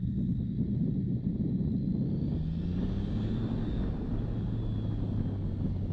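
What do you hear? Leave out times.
Yamaha XSR900's three-cylinder engine pulling the bike along on the road.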